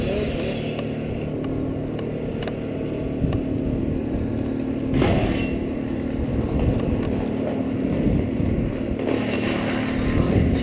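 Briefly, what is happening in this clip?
An engine running steadily throughout.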